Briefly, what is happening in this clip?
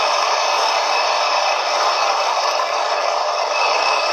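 Quad bike (ATV) running steadily, with a constant rattle and clatter of the machine.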